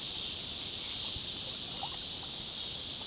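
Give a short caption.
Steady, high-pitched drone of an insect chorus, even and unbroken throughout.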